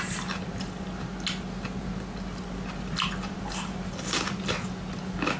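Bites and close chewing of a raw cucumber: about eight sharp, irregular crunches, the strongest a little past two and a half seconds in. A steady low hum runs underneath.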